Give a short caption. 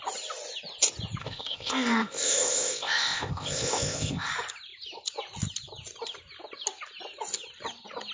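Chickens clucking several times, with short falling calls, over the small clicks and smacks of people chewing fried fish.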